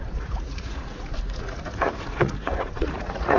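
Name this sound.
fishing net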